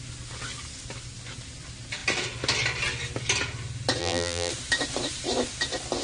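Yellow egg noodles with pork stir-frying in a wok with a steady sizzle, while a metal ladle scrapes and tosses them against the pan. The scraping strokes grow louder and busier about two seconds in.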